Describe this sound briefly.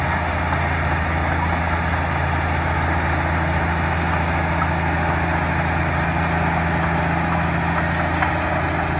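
Heavy bulldozer's diesel engine running steadily at a low drone while pushing dirt.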